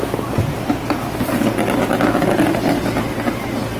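Small plastic ball rolling and rattling around the circular plastic track of a cat scratcher toy. It builds to its loudest about two seconds in and fades before the end.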